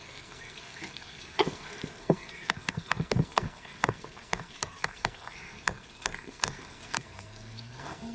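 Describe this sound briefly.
Wire whisk clicking and tapping irregularly against a plastic mixing bowl while mixing yogurt and butter into flour for dough.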